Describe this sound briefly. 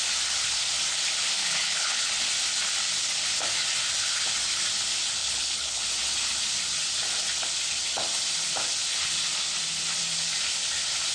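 A few knife chops on a wooden cutting board.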